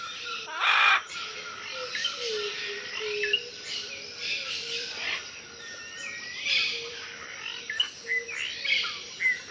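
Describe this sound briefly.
A dense forest chorus of many birds chirping and calling over one another.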